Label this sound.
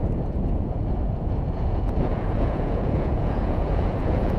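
wind noise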